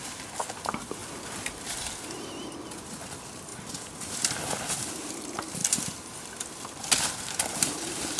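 Dry twigs and brush rustling and snapping in irregular cracks as people push their way through dense thorny scrub.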